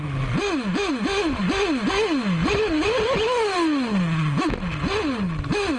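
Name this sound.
nitro engine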